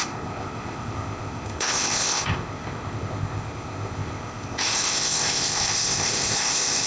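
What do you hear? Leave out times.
MIG welding arc crackling on thin steel box tubing.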